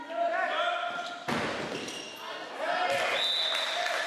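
Players' shouts echoing in a sports hall, and, about one and a half seconds in, a single sharp smack as the giant kin-ball is struck.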